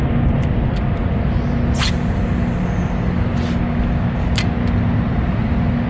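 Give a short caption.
Bow-mounted electric trolling motor running with a steady low hum.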